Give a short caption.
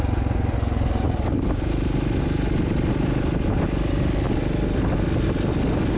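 Motorcycle engine running steadily at cruising speed along with wind rush.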